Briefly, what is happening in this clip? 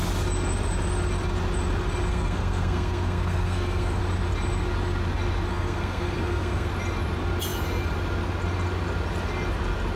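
Diesel train running with a steady low engine drone, gradually easing off.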